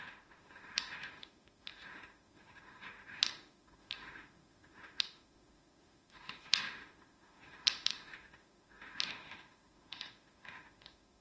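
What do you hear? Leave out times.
Wooden balls clacking and rolling in the tracks of a three-tier wooden cat track toy as a kitten bats at them: irregular clacks and short rolling rattles, with brief pauses between.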